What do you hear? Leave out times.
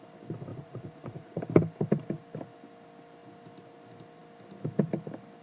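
Computer keyboard typing.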